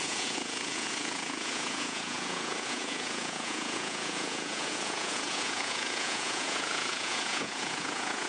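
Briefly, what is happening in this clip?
Eurocopter EC135 air ambulance helicopter running at takeoff power, lifting off and climbing away: a steady loud turbine-and-rotor noise.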